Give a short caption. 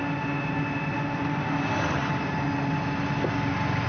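Vehicle travelling along a road: a steady run of engine hum and road noise with a few fixed tones.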